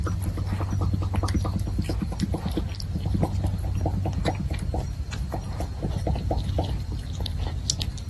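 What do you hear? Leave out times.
Cats eating wet food from a bowl: faint wet chewing and smacking clicks.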